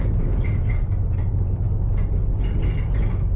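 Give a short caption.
Bus on the move, heard from on board: a steady low rumble of engine and road.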